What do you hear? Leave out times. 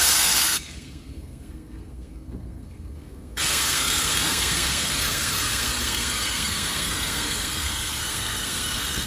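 Pneumatic coil spring compressor hissing with air: a short loud burst.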